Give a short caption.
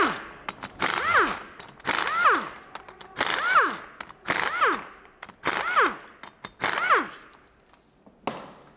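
Pneumatic impact wrench undoing the main bearing cap bolts of a Kia Spectra S6D engine block.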